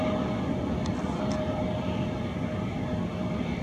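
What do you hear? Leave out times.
Bombardier CRJ-900LR regional jet's two rear-mounted turbofans at taxi idle: a steady whine over a low rumble.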